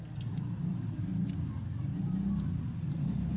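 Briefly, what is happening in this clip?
A steady low motor rumble like an idling vehicle engine, with scattered light clicks of a knife and spatula against a metal cooking pot.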